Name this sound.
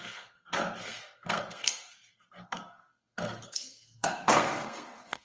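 scissors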